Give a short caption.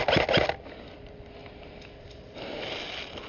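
Airsoft electric rifle (KWA G36C) firing bursts on full auto, a rapid clatter of shots. There are five bursts.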